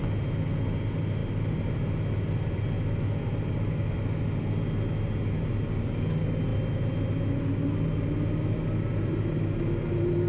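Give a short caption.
Claas Axion 850 tractor's six-cylinder diesel engine heard from inside the cab, running steadily at low revs.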